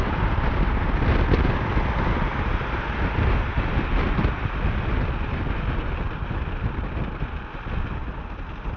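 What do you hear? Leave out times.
Wind rushing through the open window of a moving car and buffeting the phone's microphone.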